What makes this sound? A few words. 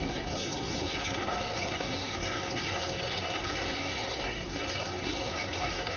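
machinery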